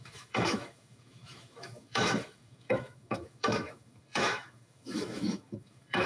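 A cooking utensil stirring spaghetti in a sauté pan, knocking and scraping against the pan in about nine irregular strokes.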